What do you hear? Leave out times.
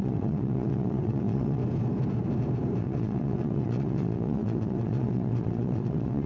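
Steady cabin noise inside an Airbus A330-300 during the climb after takeoff: the low, even rumble of the engines and rushing air, with no change in pitch or level.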